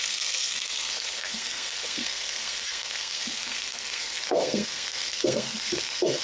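Onions frying in hot oil in a large paella pan, a steady sizzle with spattering. In the second half come a few short knocks and scrapes of stirring in the pan.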